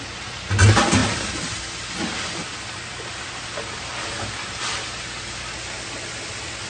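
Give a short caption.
Kitchen cooking sounds.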